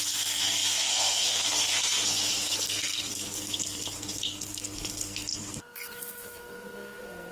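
Beaten egg poured into hot oil in a wok, sizzling hard with scattered crackling pops, the sizzle fading over several seconds as the egg sets. About six seconds in it cuts off abruptly to a faint steady hum.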